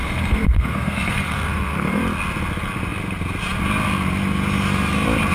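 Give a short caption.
Honda CRF150R's four-stroke single-cylinder engine revving up and down again and again as the dirt bike is raced, picked up by a camera mounted on the bike.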